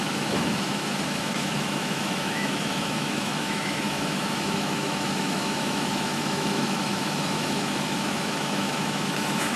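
Steady mechanical hum and rush of air from a running pulverized-coal burner system at an open boiler firebox, with a faint steady whine.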